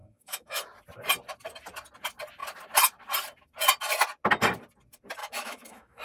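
Submersible pump being screwed by hand into the threaded spacer fitting of a metal floating sumpster: irregular scraping, rubbing and clicking of the threads and parts turning against each other.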